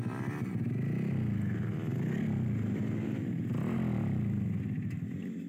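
Motorcycle engine being revved over and over, its pitch climbing and dropping about once a second.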